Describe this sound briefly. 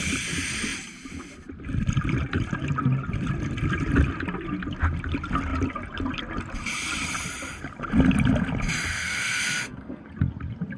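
Underwater scuba breathing through a regulator.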